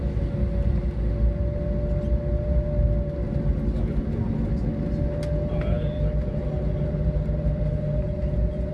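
Cabin noise of an Airbus A320-family jet rolling on the ground after landing: a steady low rumble from the wheels and idling engines, with a steady hum of two held tones.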